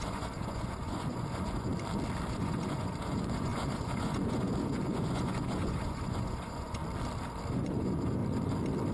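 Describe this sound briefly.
Wind buffeting the microphone of a handlebar-mounted GoPro Hero 2 on a moving bicycle.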